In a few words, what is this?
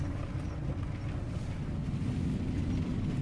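rumble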